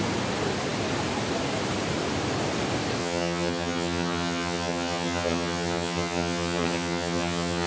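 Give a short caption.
Steady rush of a river tumbling over rocky cascades and a waterfall.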